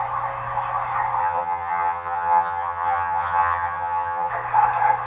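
Class 201 'Hastings' diesel-electric multiple unit heard from inside its rear cab while running: a steady hum and rumble with a faint constant tone, and a few light ticks and rattles.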